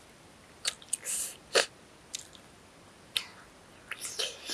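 Person chewing and eating roasted egg dipped in chili sauce: short, irregular wet mouth clicks, the sharpest just under two seconds in and a quick cluster near the end.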